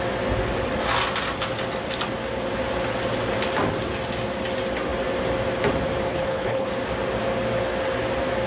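Catalytic-converter de-canning guillotine running with a steady motor hum and a constant whine, as its blade cuts through a converter's steel shell. There is a burst of crunching and scraping about a second in, then single sharp cracks near the middle and about six seconds in.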